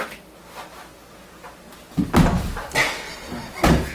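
Two heavy thuds on a hardwood floor, the first about two seconds in and the second near the end, with a sharp click at the very start.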